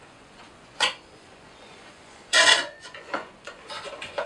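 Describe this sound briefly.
Hand-handling noise at a stopped scroll saw: scattered clicks and knocks of the wooden workpiece and blade clamp against the saw table.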